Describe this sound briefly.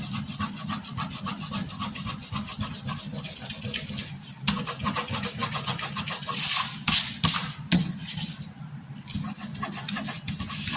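Eraser rubbing quickly back and forth on drawing paper, a steady scrubbing with a few louder strokes now and then.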